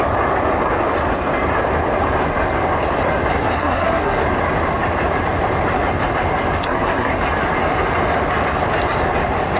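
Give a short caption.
Freight train hauled by a 2TE10L twin-section diesel locomotive with two-stroke opposed-piston engines, running along the line as a steady rumble of engines and wagons that grows gradually louder as it approaches.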